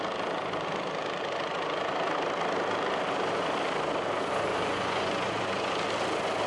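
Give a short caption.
Rescue helicopter flying close overhead and hovering low: steady rotor beat with turbine whine.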